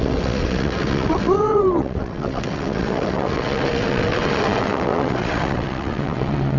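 V6 four-wheel drive's engine working hard as it climbs through soft sand and passes close, its tyres throwing sand, with wind buffeting the microphone.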